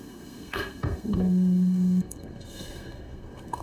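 Cut tomatoes dropped by hand into an empty plastic blender jar, making a couple of sharp knocks about a second in. A short, steady low hum follows for about a second.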